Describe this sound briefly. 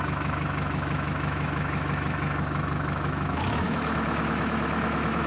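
Tractor engine sound idling and running steadily.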